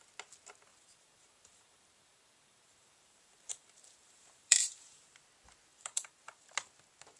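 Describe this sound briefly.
Scattered small clicks and taps of a small screwdriver and tiny screws being worked out of a Dell XPS M1530 laptop's screen frame.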